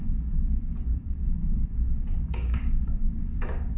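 A few short clicks and scrapes of a screwdriver being picked up off a wooden table and fitted to a small battery-cover screw on a door lock handle, over a steady low hum.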